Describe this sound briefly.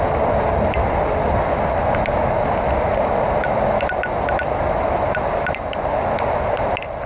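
Steady hiss of rain falling on a creek.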